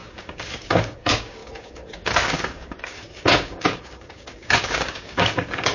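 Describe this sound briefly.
A deck of cards being shuffled by hand.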